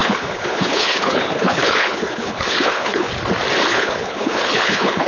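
A person wading through knee-deep water, legs sloshing and splashing in a steady rhythm of strides, about one every three-quarters of a second.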